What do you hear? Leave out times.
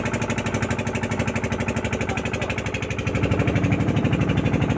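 Motor of a wooden river longboat running steadily and loud, with a fast, even beat.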